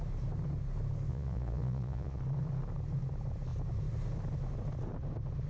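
Sport fishing boat's engine running steadily, with wind buffeting the microphone.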